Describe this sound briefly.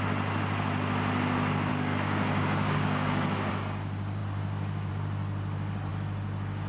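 Narrowboat's diesel engine running with a steady low hum, under a wash of motorway traffic noise from the elevated roads overhead.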